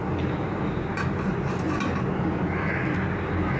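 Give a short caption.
A few faint clicks of a metal spoon against a metal pot of soup, over steady low background noise.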